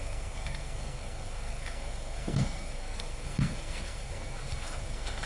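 A metal laptop HDD caddy holding a 2.5-inch hard drive being handled: a few faint small clicks, then two sharp knocks about a second apart as it is set down on the desk.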